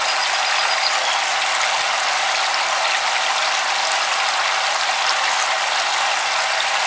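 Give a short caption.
Steady splashing of water: fountain spray falling back onto a pond surface, an even patter that does not change.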